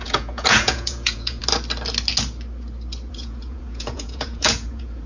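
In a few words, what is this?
toy cars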